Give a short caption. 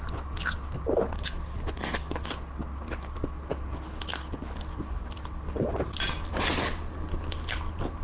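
Close-miked mouth sounds of a person eating a whipped-cream layer cake with a spoon: wet chewing with many scattered short clicks, over a steady low hum.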